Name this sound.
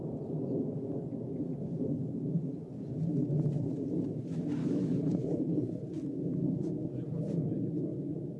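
explosion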